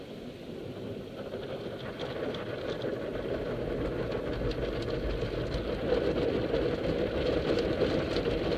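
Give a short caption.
Automatic car wash equipment working over the car, heard muffled through the body from inside the cabin: a dense rumbling, fluttering wash of water and scrubbing against the car.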